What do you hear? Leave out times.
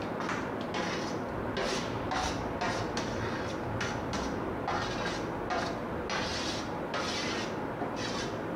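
Spoon scraping and knocking against a glass bowl, clearing grated sweet corn into a steel pot.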